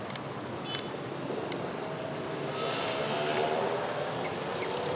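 An engine passing by, growing louder about halfway through, with a droning pitch that slowly glides.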